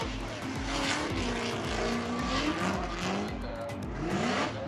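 Formula Drift cars sliding sideways through a corner in tandem, their engines revving up and down over a steady hiss of spinning, smoking tyres.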